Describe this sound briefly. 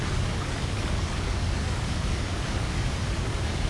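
Large waterfall plunging over a cliff into a river: a loud, steady roar of falling water with a deep rumble underneath.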